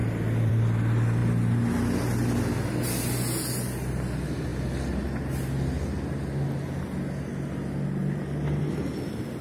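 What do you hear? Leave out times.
City street traffic.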